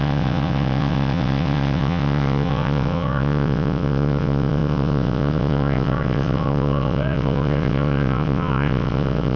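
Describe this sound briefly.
1942 Caterpillar D2 engine running steadily during its pony-engine starting procedure.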